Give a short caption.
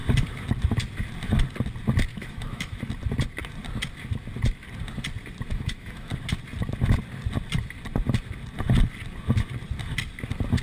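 Classic cross-country skis running in groomed tracks, with rapid, irregular clicks and knocks from the poles and skis and a low wind rumble on the microphone.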